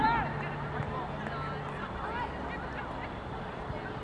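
Birds honking repeatedly: a quick run of short calls at the start, then scattered, fainter calls.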